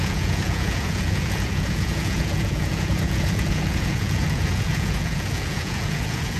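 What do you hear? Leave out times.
Truck engine running with a steady low drone while driving on the highway, heard inside the cab, with a constant hiss of tyre and road noise.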